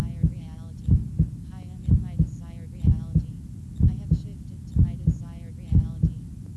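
Recorded heartbeat playing steadily at about one beat a second, each beat a double lub-dub thump.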